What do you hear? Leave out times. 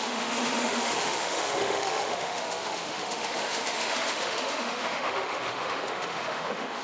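Two coupled Lionel O-gauge ALCO diesel locomotives running around the track: a steady whir of their electric motors with the rattle of wheels on the rails, swelling and easing a little as they go around the loop.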